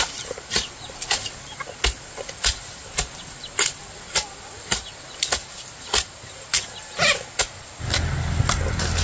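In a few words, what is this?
hoe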